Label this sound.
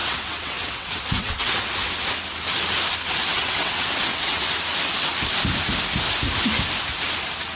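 plastic bag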